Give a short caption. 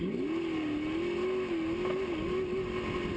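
Off-road race car's engine running hard at speed.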